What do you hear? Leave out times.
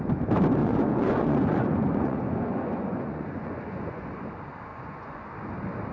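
Heavy wind buffeting on the microphone, mixed with the rolling rumble of an electric scooter riding over a paved path and occasional knocks from bumps.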